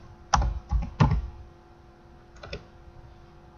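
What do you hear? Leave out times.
A few faint computer keyboard keystrokes, typed one at a time with pauses.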